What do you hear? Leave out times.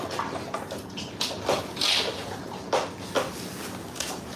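Dogs gnawing and chewing, a golden retriever among them: faint, irregular crunches and clicks of teeth on a chew, with a few louder crunches.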